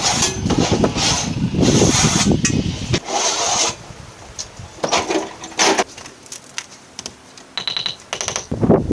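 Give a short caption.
Building-work knocks and taps, among them a mallet setting concrete blocks.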